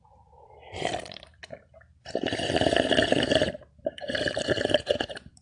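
A person slurping water noisily close to the microphone: a short slurp about a second in, then two long slurps of a second or more each.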